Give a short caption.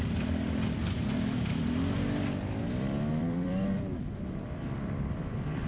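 Motorcycle engine heard from the rider's seat while riding, its pitch stepping up and down with throttle and gear changes.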